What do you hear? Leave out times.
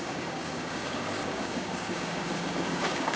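V8 engine of a Jeep CJ5 running steadily as the jeep crawls over slippery rocks.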